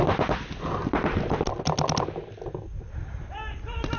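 Paintball markers firing rapid strings of shots, with the sharp cracks easing off about two seconds in.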